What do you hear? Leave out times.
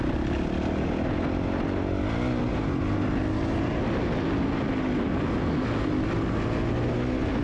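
Honda CRF450RL's single-cylinder engine running under way, heard from on board, its pitch rising and falling with the throttle over a steady rushing noise.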